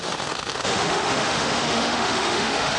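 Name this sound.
race car engine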